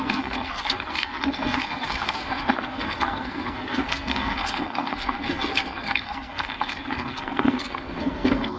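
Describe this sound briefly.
Studded bicycle tires rolling over fresh snow: a steady crunching hiss scattered with many small clicks.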